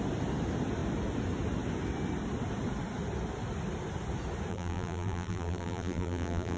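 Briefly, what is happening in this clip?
Ocean surf washing onto the beach: a steady rushing of breaking waves.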